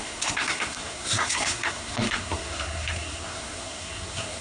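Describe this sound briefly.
Scattered clicks and knocks on a closed interior door.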